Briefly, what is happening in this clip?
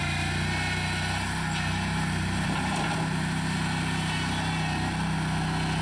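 Toro Dingo TX420 mini skid steer's 20 hp Kohler V-twin gasoline engine running steadily as the machine drives on its tracks and works its loader bucket in dirt.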